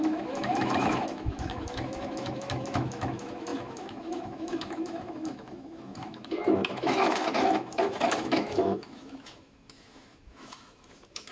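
Domestic electric sewing machine stitching a seam: motor hum with rapid needle strokes, loudest about seven to nine seconds in. It stops about nine seconds in, leaving only a few light clicks.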